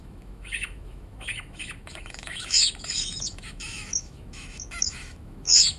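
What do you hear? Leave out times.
Common starlings squabbling as they feed, giving a rapid run of short harsh squawks and clicks mixed with a few whistled notes.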